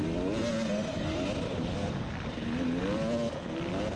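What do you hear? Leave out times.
Husqvarna TX 300 single-cylinder two-stroke dirt bike engine being ridden hard, its note rising and falling constantly as the throttle is worked.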